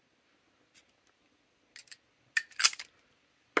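TWSBI Eco fountain pen being capped: a few quick, sharp plastic clicks as the cap goes on, the loudest about two and a half to three seconds in.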